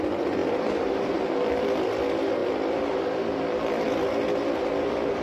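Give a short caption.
Motorcycle engine running hard as it circles the vertical wooden wall of a wall-of-death drum.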